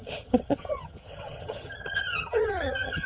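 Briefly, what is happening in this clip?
A six-week-old beagle puppy whining and yelping.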